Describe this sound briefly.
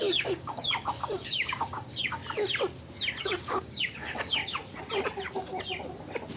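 A flock of young Aseel chickens clucking and peeping as they feed.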